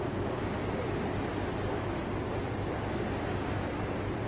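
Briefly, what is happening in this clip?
Steady rush of wind over the microphone and water noise on a moving ferry's open deck.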